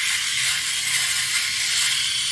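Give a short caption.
Electric shaver running against a beard: a steady motor buzz with a dense crackle of whiskers being cut.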